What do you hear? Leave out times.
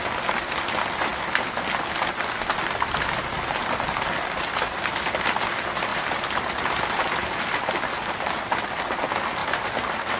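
Steady rainfall.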